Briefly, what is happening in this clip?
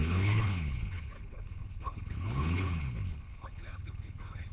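Polaris RZR side-by-side engine revved in about seven bursts, each rising and falling in pitch.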